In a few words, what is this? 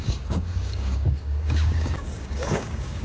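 wind noise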